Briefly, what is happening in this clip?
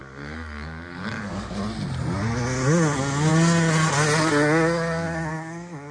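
Dirt-bike engine revving hard through the gears as the rider accelerates along a muddy track.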